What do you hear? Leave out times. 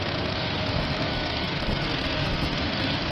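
Industrial vacuum hose sucking up steel grit from a steel tray: a loud, steady rushing noise of air and grit being drawn into the hose, with the vacuum machine running behind it.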